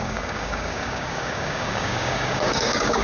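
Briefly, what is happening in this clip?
Glass pot lid knocking and clinking against a stainless steel pot as it is handled and lifted off: a couple of single clicks.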